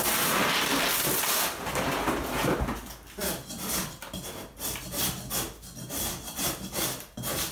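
Old wallpaper tearing loudly as a large sheet is pulled off the wall. From about two and a half seconds in, a hand scraper rasps at the remaining paper layers in short, quieter strokes, about two a second.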